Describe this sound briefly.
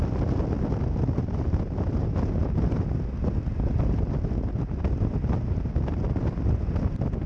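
Steady, heavy wind buffeting on the microphone of a helmet-mounted camera on a BMW 1200GS Adventure motorcycle at highway speed. Engine and road noise are blended into the rush.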